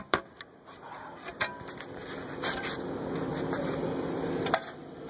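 Handling noise: scattered light clicks and knocks, over a faint steady hum.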